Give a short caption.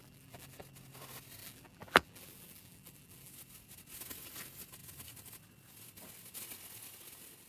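Kitchen handling sounds: a knife and spoon clinking and scraping against a stainless-steel bowl as mango and banana pieces are cut and added.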